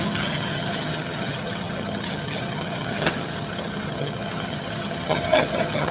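An engine idling steadily with a constant low hum.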